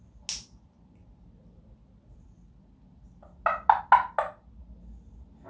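African grey parrot giving four short, quick calls in a row about three and a half seconds in, with a softer call starting near the end. A single sharp click comes about half a second in.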